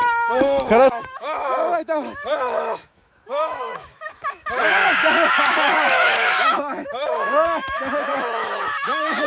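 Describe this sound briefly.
Several people chanting and shouting in rhythmic, overlapping voices.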